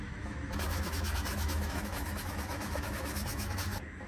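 Quick, continuous rubbing strokes as foam shoe cleaner is scrubbed into a white sneaker, starting a little under a second in.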